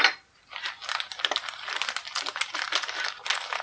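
Thin clear plastic parts bag crinkling and crackling as hands grip and work it open, a dense crackle that starts about a second in. Just before it, two sharp clicks.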